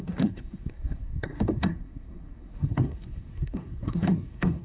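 Plastic Ozark Trail rod holders knocking and clicking against their flush gunwale mounts as they are slid in and seated: a dozen or so short, irregular knocks.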